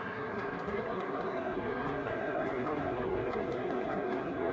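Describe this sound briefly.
Diesel engine sounds from the DCC sound decoders of OO gauge model locomotives, played through their small onboard speakers as the models run.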